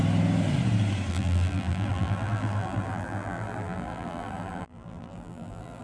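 1963 Pontiac Catalina's 389 cubic-inch V8 running as the car pulls away, its exhaust note fading as it drives off. The sound drops off abruptly about four and a half seconds in, and the engine continues more faintly after that.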